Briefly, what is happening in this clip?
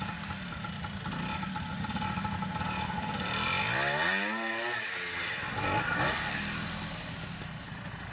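Classic trials motorcycle engine working at low revs as it climbs a steep wooded section.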